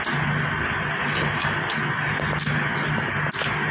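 A few scattered light clicks and taps over a steady low hum.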